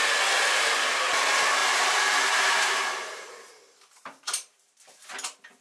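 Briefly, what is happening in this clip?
A hand-held hair dryer blowing with a steady rushing whir.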